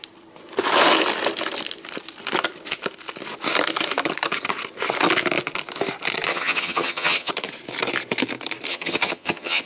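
Plastic packet of mini marshmallows crinkling and rustling as it is tipped and shaken to pour the marshmallows into a mug of hot chocolate.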